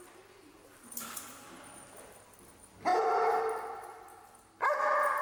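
Dog barking during rough play: two loud barks, about three and five seconds in, each trailing off over a second or more.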